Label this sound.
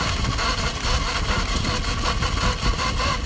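electric motor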